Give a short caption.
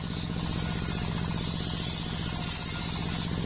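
Belt-driven table circular saw ripping a sengon (Albizia) plank lengthwise. The blade's cutting hiss sits over the fast, steady beat and hum of the machine driving it.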